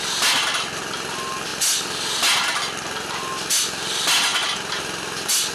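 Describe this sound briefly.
600 lb pneumatic pile driver cycling under air power.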